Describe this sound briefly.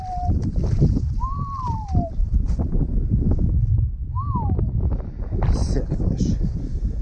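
Strong wind buffeting the microphone as a steady low rumble.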